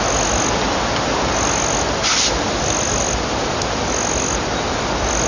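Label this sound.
insect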